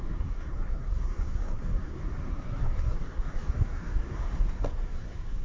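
Wind buffeting the microphone: a low, gusty rumbling rush.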